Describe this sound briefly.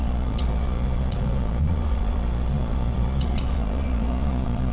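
Light computer mouse clicks, six of them spread unevenly, over a steady electrical hum.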